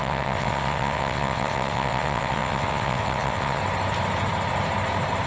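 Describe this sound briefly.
Concrete mixer truck's diesel engine running steadily while the drum turns to discharge concrete down the chute.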